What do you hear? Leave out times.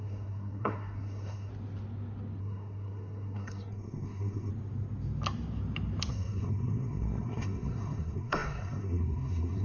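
A handful of sharp clicks and knocks as oily cam followers are pulled out of an engine cylinder head and set down on a wooden board.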